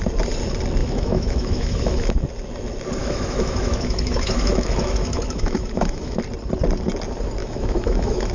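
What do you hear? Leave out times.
Cyclocross bike ridden hard over a bumpy dirt track: knobby tyres rumble on the dirt while the bike rattles and clatters over the bumps, with a steady hum beneath.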